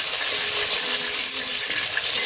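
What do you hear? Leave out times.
Fresh curry leaves sizzling in hot oil with mustard and cumin seeds, the tempering for a curry: a loud, steady hiss.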